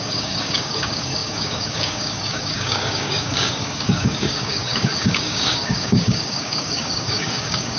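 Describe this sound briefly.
Steady chorus of night insects, an evenly pulsing chirp, with scattered clinks of dishes and spoons from people eating.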